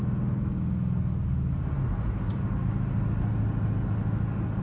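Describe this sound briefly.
V8 engine of a 2007 Saleen Parnelli Jones Mustang running steadily under way, heard from inside the cabin.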